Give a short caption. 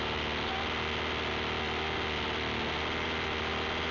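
Two-stroke gas engine of an HPI Baja 5T 1/5-scale RC truck idling steadily, heard close up from the truck's onboard camera.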